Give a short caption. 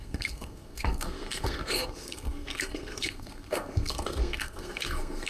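Close-miked chewing and biting of a man eating mutton curry and rice by hand: wet mouth sounds with many irregular small clicks and crackles.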